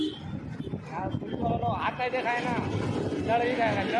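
A man's voice, unclear words, starting about a second in, over the steady noise of road traffic.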